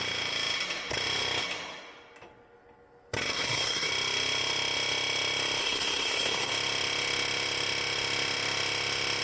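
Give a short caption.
Pneumatic straight die grinder working on a truck hub's axle flange stud.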